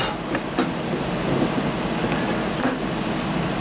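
Two light metallic clicks of small metal parts being handled, one about a second in and a sharper one near three seconds, over a faint steady hiss.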